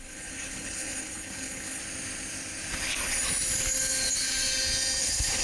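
CNC mill spindle running with its end mill cutting a metal plate: a steady high-pitched whine and hiss that grows louder about three seconds in.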